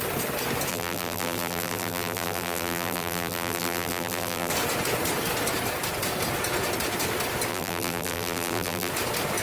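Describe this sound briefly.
Round baler running, driven by a tractor: a steady engine hum with a fast, continuous mechanical rattle from the baler's drive.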